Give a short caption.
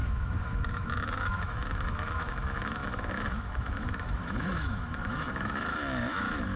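Kawasaki KDX 220 two-stroke dirt bike engine riding a trail, its pitch rising and falling again and again with throttle and gear changes, over a heavy low rumble.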